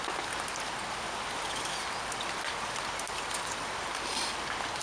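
Wood campfire crackling softly over a steady hiss, with a few sharp pops scattered through, the loudest about two and a half seconds in.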